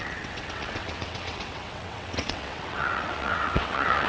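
Crows cawing faintly, with a run of quick light ticks over the first second and a half.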